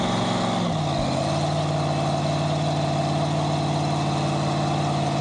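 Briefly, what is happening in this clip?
Supercharged, mechanically fuel-injected alcohol drag-racing engine idling steadily, having just lit and stayed lit, kept alive by fuel fed from a primer bottle.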